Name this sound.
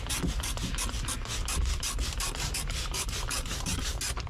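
spray bottle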